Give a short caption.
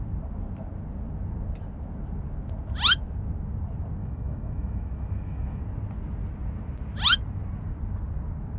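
Steady low wind rumble on the microphone by open water.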